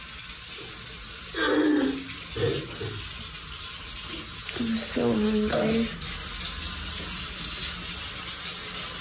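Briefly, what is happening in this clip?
Kitchen tap running steadily into a stainless steel sink.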